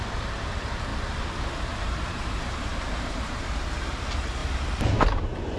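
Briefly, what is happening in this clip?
Steady outdoor car and parking-lot noise.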